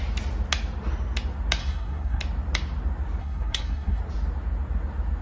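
Sharp clicks of toggle switches on a hand-held RC transmitter being flicked, about seven in all and spaced roughly half a second apart, over a steady low hum.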